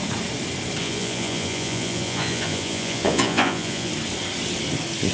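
A steady hiss, with a couple of light clinks about halfway through; the hiss stops suddenly near the end.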